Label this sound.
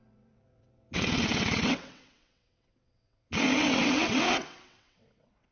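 impact wrench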